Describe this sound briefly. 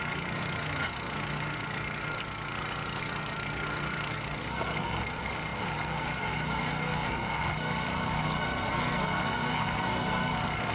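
Log splitter's 6.5 PS OHV petrol engine running steadily, driving the hydraulic pump while the ram pushes a log into the splitting wedge. Its tone shifts a few times as the ram works under load.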